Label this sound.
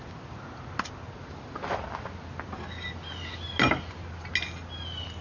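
hand tools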